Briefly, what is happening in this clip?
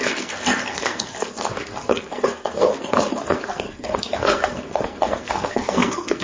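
Pit bull chewing a raw duck head close to a condenser microphone: wet smacking and crunching with many irregular clicks throughout.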